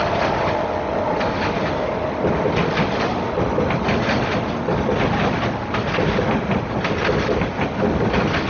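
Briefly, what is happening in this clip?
Electric train running on the tracks below and moving away.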